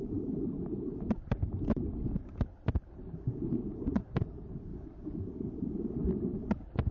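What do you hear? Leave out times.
Muffled underwater noise from a camera held underwater: a low rushing and sloshing of water, broken by many sharp clicks and knocks.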